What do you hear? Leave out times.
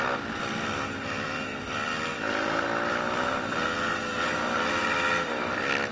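Pit bike's single-cylinder four-stroke engine under way, heard from the rider's seat, its pitch climbing and falling as the throttle and gears change.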